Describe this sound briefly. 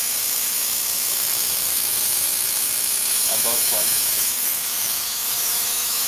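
Spark plugs firing in rapid succession from capacitor-discharge ignition units with a diode in each circuit, producing plasma discharges across the gaps. The sparking gives a steady, high-pitched hiss.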